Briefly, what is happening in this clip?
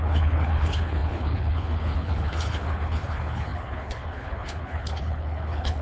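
Light metallic clicks, about a dozen at uneven intervals, from hand-adjusting the threaded spring collar on a rear coilover shock, over a steady low hum.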